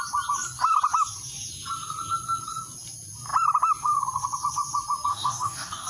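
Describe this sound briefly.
Male zebra dove cooing.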